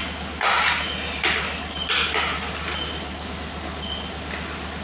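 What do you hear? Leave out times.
Close-miked eating of instant noodle soup: wet chewing and mouth clicks, and chopsticks stirring noodles in the bowl, in short scattered bursts.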